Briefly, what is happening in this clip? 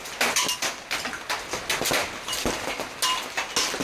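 Heavy hail pelting down: a dense, irregular clatter of hailstones striking hard surfaces, with short ringing pings among the hits.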